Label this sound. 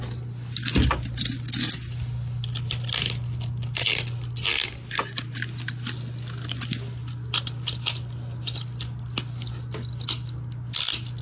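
spinning top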